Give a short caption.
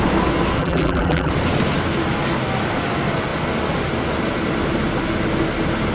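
Cabin noise of a NABI 416.15 transit bus under way: the Cummins ISL9 diesel's steady drone and hum, with tyre hiss from the wet pavement.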